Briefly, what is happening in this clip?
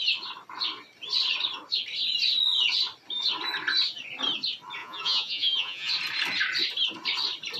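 Young chickens peeping and chirping steadily, many short high calls overlapping, mixed with softer low clucks as they settle on the roost for the night.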